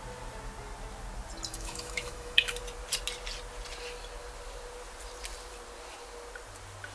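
Liquid dripping and splashing from a plastic bottle into a glass, with a cluster of small sharp drips and clicks about one and a half to three seconds in.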